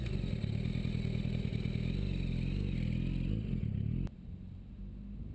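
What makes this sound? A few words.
motorcycle engine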